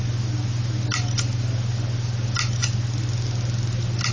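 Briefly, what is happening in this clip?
Opened 2.5-inch Seagate Momentus 5400.6 laptop hard drive running with its cover off: a steady low hum from the spinning platter.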